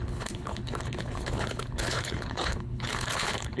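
Crinkling and rustling of a clear plastic zip-top bulk bag of soft-plastic jig trailers being handled, a scatter of irregular crackles, over a low steady hum.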